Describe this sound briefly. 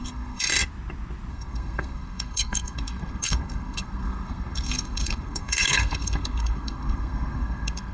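Small metallic clicks, clinks and scrapes of a 1960s–70s Soviet pocket lighter being handled and taken apart, its metal case and insert knocking and sliding against each other. The clicks come at irregular intervals.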